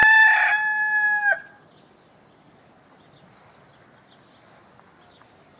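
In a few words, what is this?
rooster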